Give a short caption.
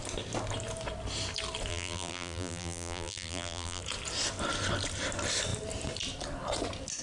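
Wet mukbang eating sounds: chewing and lip-smacking on a mouthful of rice and snapper head in gulai curry, eaten by hand. They come as an irregular run of short wet clicks and smacks.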